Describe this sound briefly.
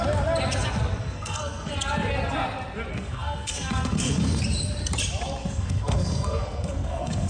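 A basketball bouncing repeatedly on a hard sports-hall court, with players' voices calling out indistinctly during play.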